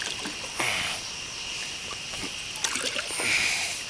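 Light water splashing and dripping as a large flathead catfish is lowered into the river by hand and released, with splashes about a second in and again near the end. Insects chirp steadily behind.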